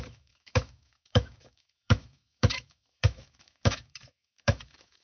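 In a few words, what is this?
hoe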